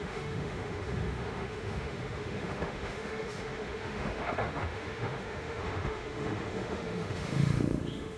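Engine and road noise from a moving vehicle, heard from on board: a steady rumble with a constant hum, and a louder low rumble for a moment about seven seconds in.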